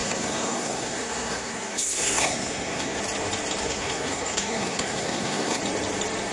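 Automatic CNC busbar processing machine running, a steady mechanical hum with several held tones, as a copper or aluminium bar is fed through and out onto its conveyor. About two seconds in comes a short, loud hissing burst, with a few light clicks afterwards.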